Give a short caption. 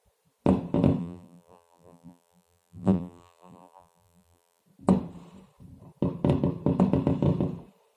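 Fireworks exploding, heard from indoors through window glass.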